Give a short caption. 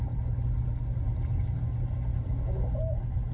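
Steady rushing of water and air bubbles, with a low hum, heard by a camera submerged in a large aquarium tank.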